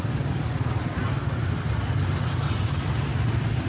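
Steady low hum of motorbike engines in street traffic, heard while riding along among other scooters, with road noise.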